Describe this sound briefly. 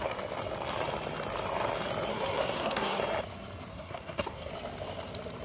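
Plastic wheels of a toy truck rolling and rattling over rough concrete as the truck is pushed by hand, in long runs broken by a couple of brief pauses.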